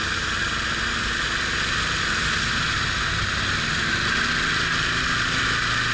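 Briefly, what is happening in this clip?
ATV engine running steadily, heard from a camera mounted on the quad, with a steady hiss over it.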